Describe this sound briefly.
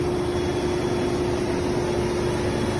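MultiCam CNC router cutting cell-cast acrylic sheet: the spindle and the dust-collection vacuum on its head run together as a loud, steady machine drone with a held whine.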